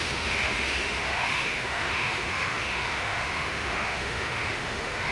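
Frogs croaking in a steady chorus.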